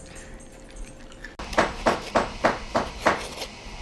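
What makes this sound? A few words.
hand plane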